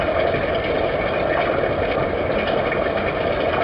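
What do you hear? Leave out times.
Steady background hum and hiss, with faint scattered clicks.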